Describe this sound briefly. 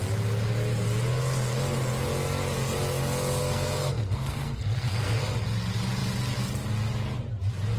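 Full-size demolition derby cars' engines running hard and revving, the pitch rising and falling, with several engines heard at once.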